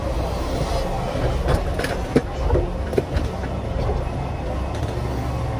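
Komatsu hydraulic excavator's diesel engine running steadily under load as it swings a full bucket over a dump truck and empties it. Several sharp knocks and clatters come about one and a half to two and a half seconds in.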